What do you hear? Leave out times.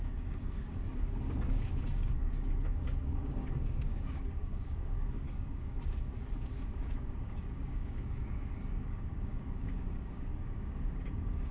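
Intercity passenger train running at speed, heard from inside the carriage: a steady low rumble of wheels on rails and the moving coach.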